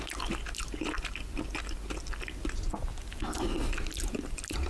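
Close-miked chewing of a mouthful of fresh strawberry: many small, irregular mouth clicks and smacks.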